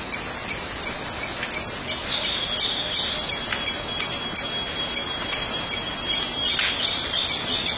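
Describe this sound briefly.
Steady high-pitched insect chorus, a fast even pulsing trill.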